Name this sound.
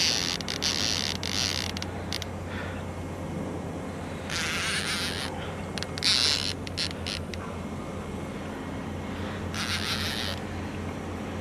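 fishing reel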